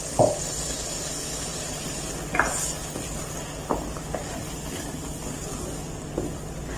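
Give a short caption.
Sizzling as ground coconut masala paste meets the hot oil and sautéed tomatoes in the pot, slowly dying down. A few light knocks of a wooden spoon against the pot come as it is stirred.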